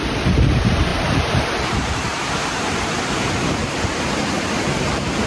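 Hurricane wind and heavy rain: a loud, steady rushing noise, with irregular gusts buffeting the microphone.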